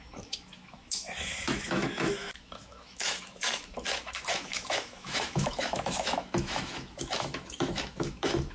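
The paper lid of an instant cup ramen crackling and tearing as it is handled and peeled off, followed by wooden chopsticks stirring the noodles and soup inside the paper cup. There is a short sharp sound right at the start.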